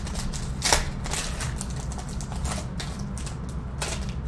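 Foil wrapper of a trading-card pack crinkling as it is torn open, mixed with cards being handled: a run of short crackly rustles, the loudest about a second in and about four seconds in.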